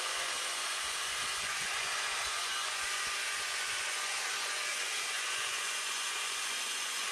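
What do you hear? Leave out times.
Angle grinder with a stone-cutting disc running steadily under load as it cuts through a stone slab.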